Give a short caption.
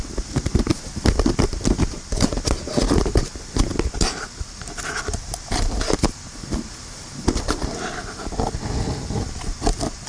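Close-miked tapping, scratching and fidgeting with small hard objects: irregular sharp clicks and short scrapes, over a steady high hiss left in the recording.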